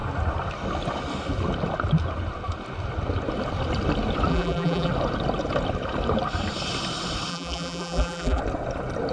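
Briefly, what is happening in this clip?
Underwater sound through a camera housing.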